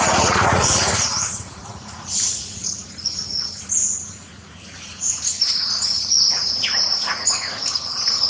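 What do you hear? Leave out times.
Small birds chirping and calling over and over in short high notes. Two swelling rushes of noise rise and fade.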